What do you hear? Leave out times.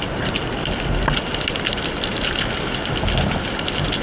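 Underwater crackle heard through a camera housing: a faint, continuous patter of many tiny clicks.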